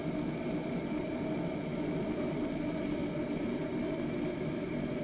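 Steady rushing noise from a loudspeaker driving a test duct to simulate fan noise, heard through a foam-lined expansion-chamber silencer that cuts it by around 17 dBA. Faint steady hums run through the hiss, which fades out near the end.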